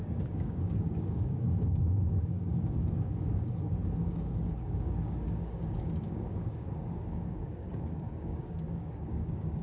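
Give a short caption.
Car driving, heard from inside the cabin: a steady low rumble of engine and road noise.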